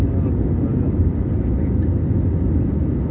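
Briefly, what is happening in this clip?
Cabin noise inside an Airbus A320-family jet airliner on short final just before touchdown: a steady low rumble of engines and airflow with a faint steady tone over it.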